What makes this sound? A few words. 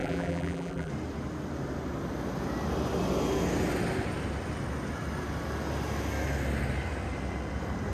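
tractor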